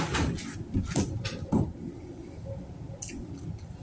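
A person chewing a mouthful of pizza with the mouth closed: a few short wet clicks and squishes in the first two seconds, quieter after.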